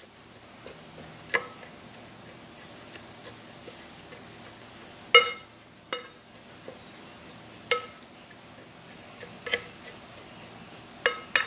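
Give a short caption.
Plastic rice paddle knocking and scraping against a rice cooker's non-stick inner pot while stirring raw glutinous rice, grated coconut and water together. Scattered short clinks with a brief ring, about ten of them.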